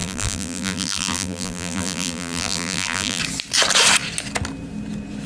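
Paper wrapper of a roll of half-dollar coins being torn and peeled open by hand: a run of crinkling and crackling, with a longer, louder tear a little after three and a half seconds in.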